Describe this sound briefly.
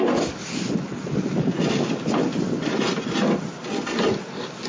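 Irregular wooden knocks and scrapes from a homemade plywood canoe being handled at the water's edge.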